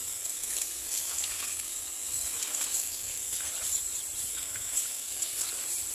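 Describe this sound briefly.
Outdoor ambience: a steady high-pitched whine, a low rumble like wind on the microphone, and scattered faint short chirps or ticks.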